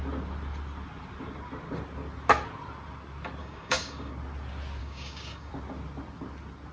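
Two sharp clicks about a second and a half apart, over a faint low hum: small toy pieces being handled.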